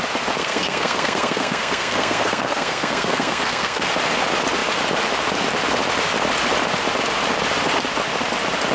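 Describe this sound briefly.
Heavy rain pouring down steadily, a dense, even patter of drops.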